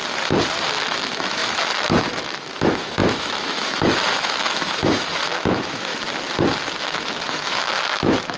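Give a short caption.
Fireworks display.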